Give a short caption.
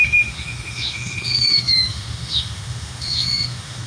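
Birds singing.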